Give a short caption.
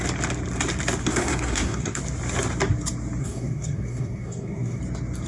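Plastic snack bag of SkinnyPop mini popcorn cakes crinkling as hands reach in to take cakes out.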